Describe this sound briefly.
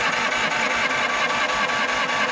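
1950 Ford flathead V8 cranked over by its starter with the spark plugs out for a compression test.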